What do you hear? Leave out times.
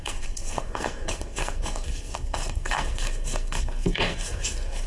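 A deck of tarot cards being shuffled by hand: a run of soft clicks and slides as the cards slip past each other.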